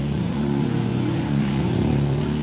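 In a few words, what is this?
vehicle engine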